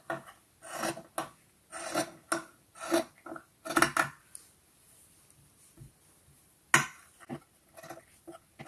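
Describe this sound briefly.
Scissors cutting fabric in quiet short runs of snips, with pauses and single snips between them.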